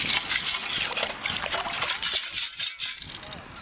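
Water sloshing and pebbles and shells rattling against a perforated metal sand scoop as it digs and is lifted through the water, with many small sharp clicks.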